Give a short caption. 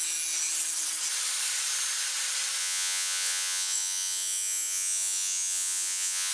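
Power tool with a spinning wheel grinding the edge of a steel knife blade.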